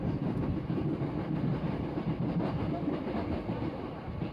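Hankyu 6300 series train running, heard from inside the car: a steady rumble of wheels on rail with a few faint clicks.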